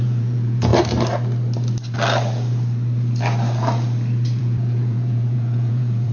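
A steady low hum, with short rustles of hands moving through long straight hair about one, two and three and a half seconds in.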